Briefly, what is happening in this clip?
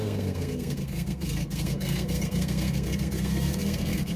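Datsun 521 pickup's larger swapped-in engine running for the first time.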